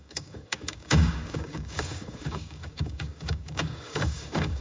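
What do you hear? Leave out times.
Plastic trim clips of a Porsche 997 center console side trim panel letting go as the panel is pulled off by hand.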